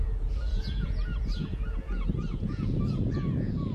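Birds calling in a rapid string of short, curved whistled notes, about three a second, over a steady low rumble.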